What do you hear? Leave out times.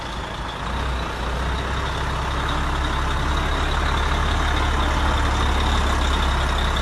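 Radio-controlled model truck running.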